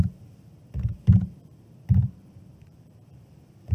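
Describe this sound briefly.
Computer keyboard keystrokes: about eight separate taps at an uneven pace, each a dull knock.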